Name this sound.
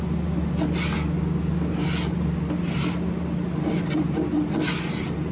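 paint scraper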